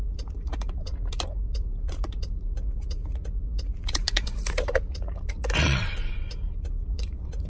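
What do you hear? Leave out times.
Scattered clicks and crackles of a plastic water bottle being handled and drunk from.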